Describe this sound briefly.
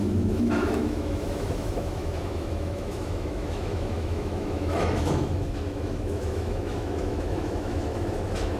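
A 1964 KONE traction elevator car travelling between floors: a steady low hum of the moving car, broken by several sharp clicks and knocks.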